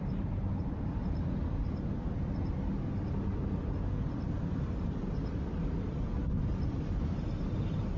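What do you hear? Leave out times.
Steady low outdoor rumble by the water.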